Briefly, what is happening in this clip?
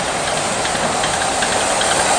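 Ride-on miniature live-steam locomotive running.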